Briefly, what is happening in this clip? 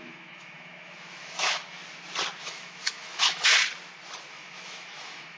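A chalkboard being wiped with a cloth duster: short, irregular swipes.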